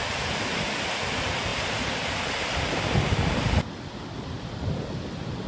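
Wind buffeting the microphone outdoors, with low gusty rumbles under a steady loud hiss. About four seconds in the hiss drops suddenly to a quieter level, and the gusts go on.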